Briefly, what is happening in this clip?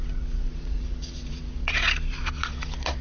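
Craft supplies being handled on a table.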